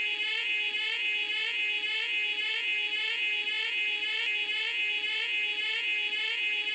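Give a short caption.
Ecto-1 siren warbling.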